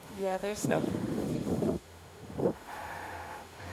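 A person's short voiced sounds, then a rush of noise that drops away sharply about two seconds in, leaving a faint low hum and another brief vocal sound.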